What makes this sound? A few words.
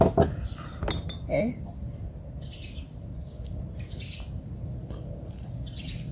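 utensil clinks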